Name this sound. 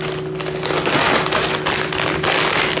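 chip bag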